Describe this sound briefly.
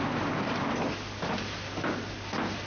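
Outdoor ambience with birds chirping now and then and footsteps crunching on gravel.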